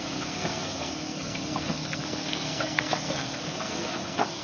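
A battery-powered backpack sprayer's pump motor runs with a steady hum while the wand is held open, with a few short clicks scattered over it.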